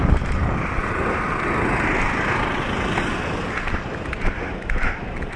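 Horse galloping on a cross-country course, hoofbeats under a steady rush of wind on the microphone.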